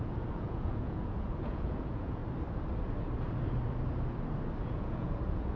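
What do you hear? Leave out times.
City street traffic noise: a steady wash of passing and idling cars.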